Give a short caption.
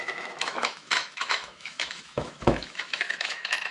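Scattered light knocks and clanks of metal being handled.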